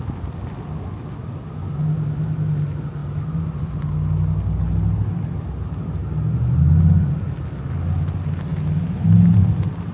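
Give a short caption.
City street traffic: a steady wash of vehicle noise.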